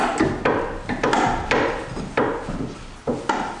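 Repeated knocks and creaks, roughly two a second with a sharper one near the end, from the brake linkage of an old Harley-Davidson golf cart being worked to check that the brakes function.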